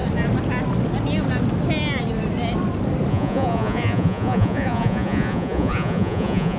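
Whirlpool bubble jets churning the pool water: a steady, dense rush of bubbling water.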